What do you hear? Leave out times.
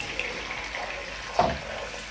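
Blended pepper paste frying in hot palm oil with onions, a steady sizzle while a plastic spoon stirs it through.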